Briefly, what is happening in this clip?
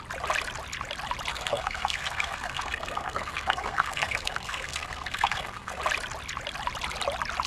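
A thin stream of water from a mini water pump's clear plastic tube falling steadily into a small shallow pond, a continuous trickling splash.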